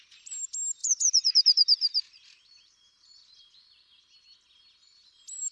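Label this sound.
bird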